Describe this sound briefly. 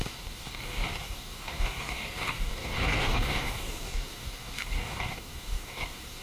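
Handling noise from a spinning rod and reel being turned over in the hands: rubbing, small clicks and low bumps.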